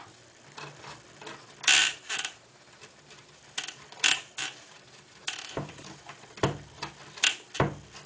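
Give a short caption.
Hamster clawing and pushing at the bottom edge of a wooden closet door: irregular scratches, scrapes and small knocks of the door against its frame.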